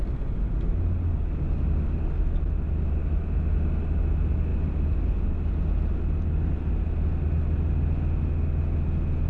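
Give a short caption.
Cabin sound of a Toyota Land Cruiser Prado LJ78 turbo diesel cruising on the highway: a steady low engine drone under road and wind noise.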